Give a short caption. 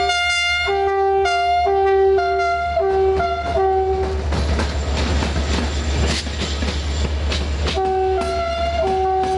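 Diesel locomotive horns blown in a long rhythmic series of short blasts, switching between two or three notes like a tune.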